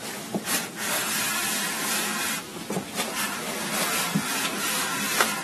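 Zircon stud finder sliding across a wallpapered wall: a faint, steady rubbing of plastic on paper, with a few light clicks.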